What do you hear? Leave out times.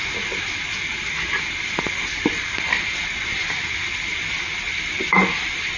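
Sweet corn vadas deep-frying in hot oil with a steady faint sizzle.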